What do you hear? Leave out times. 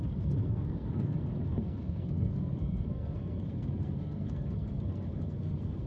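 Traffic idling at a standstill: the low, steady hum of motor scooter and car engines heard from inside a car.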